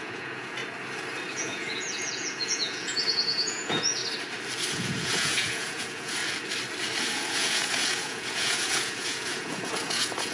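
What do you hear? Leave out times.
Rummaging inside a steel oil-drum pitfire kiln.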